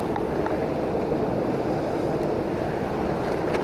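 Steady rush of a river running high with floodwater, with one faint click about half a second in.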